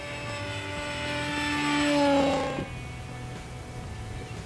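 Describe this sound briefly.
Electric motor and propeller of a Hobby King Skipper RC flying boat whining in flight.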